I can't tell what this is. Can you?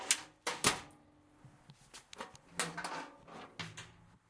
Opening and closing the engine compartment lid.